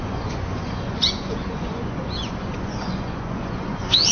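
Birds chirping in short, high calls: one about a second in, a fainter one a little later and the loudest near the end, over a steady background noise.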